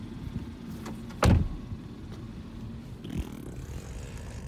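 A single loud thump about one and a half seconds in, with a smaller knock near the end, over a steady low hum in a car.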